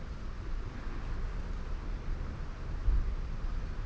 Taizoin, zen garden, Kyoto - seven stones and white sand, eight stones and black sand
graveled ocean
mute in his reality fragments
- analogue melancholy -
Kyoto Prefecture, Japan, November 2014